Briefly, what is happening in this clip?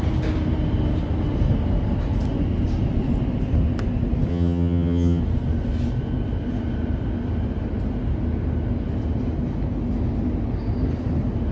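Electric suburban train heard from inside the carriage while running: a steady low rumble of wheels on rail, with scattered short clicks and knocks over the track.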